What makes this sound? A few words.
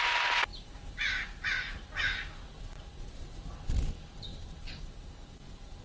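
radio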